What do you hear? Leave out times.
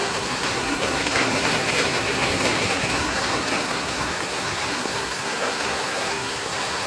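Steady heavy rain falling on the open water of a stone-walled pool and on wet rock, an even hiss with no let-up.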